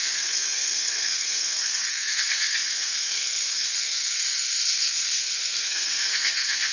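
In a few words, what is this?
sandblaster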